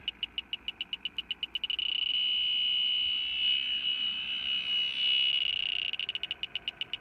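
Fieldpiece SRL8 heated-diode refrigerant leak detector alarming: its high beeps speed up into one continuous tone for about four seconds, then break back into separate beeps that slow down near the end. It is picking up R-410A refrigerant leaking from the evaporator coil.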